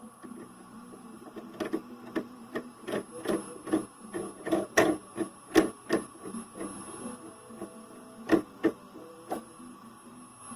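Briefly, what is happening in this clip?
Irregular sharp clicks and light metallic taps over a steady low electrical hum from a homemade CNC lathe setup.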